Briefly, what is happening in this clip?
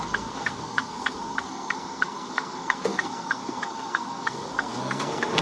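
Car turn signal ticking steadily and evenly over the car's engine and cabin hum, heard from inside the cabin.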